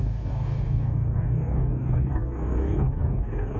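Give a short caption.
Motorbike engine running steadily while riding, with heavy low rumble on the microphone.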